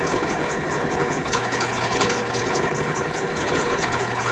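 Drill press motor running steadily, with a countersink being fed a little deeper into the touch hole of a flintlock barrel; a faint fast ticking rides over the hum.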